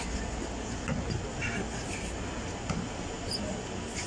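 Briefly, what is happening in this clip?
Sparse sounds of a basketball game on a concrete court: a few short, sharp sounds from players' shoes and the ball, with faint distant voices of players.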